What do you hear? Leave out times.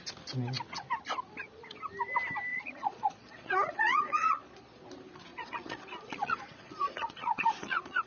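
A flock of white Shamo game fowl clucking.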